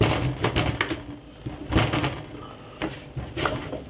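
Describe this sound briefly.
Knife cutting through raw sweet potato against a wooden chopping board: a series of irregular sharp knocks and cracks.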